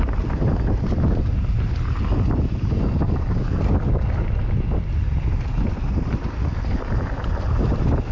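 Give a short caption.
Wind rushing over a camera microphone on a mountain bike riding a dirt trail, a steady heavy rumble with frequent short knocks and rattles from tyres and bike over rough ground.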